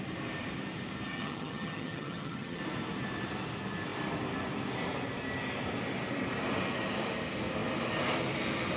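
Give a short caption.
Jet airliner flying overhead.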